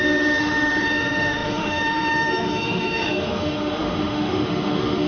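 9 kW air-cooled spindle of a CNC wood router running with a steady whine over even machine noise. Some of the higher tones drop away about two-thirds of the way in, while the lower whine carries on.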